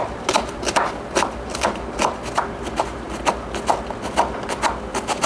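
Kitchen knife cutting through an onion and knocking on a wooden cutting board, a steady run of chopping strokes about two or three a second.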